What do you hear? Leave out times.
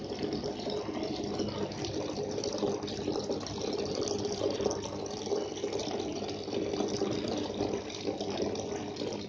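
Homemade indoor waterfall fountain running: thin streams of water falling down its carved channels and splashing steadily into the basin at its base.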